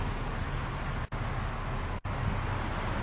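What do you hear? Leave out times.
Ford 4.0-litre SOHC V6 idling steadily as a low hum.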